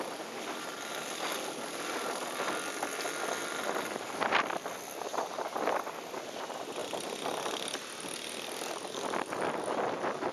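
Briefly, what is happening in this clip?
Small motocross bike engines revving as riders pass over the track.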